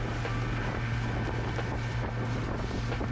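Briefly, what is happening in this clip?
A small open boat's motor running steadily at speed, a constant low drone, while the hull slaps and splashes through the chop. Wind buffets the microphone throughout.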